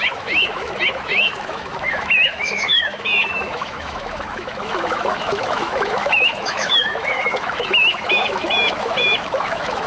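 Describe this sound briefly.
Creek water running steadily.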